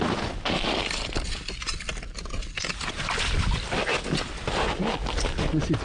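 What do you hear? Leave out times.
A pike being gaffed and pulled out through a hole in the ice: scattered knocks and scraping over a steady low rumble, with low muffled voices.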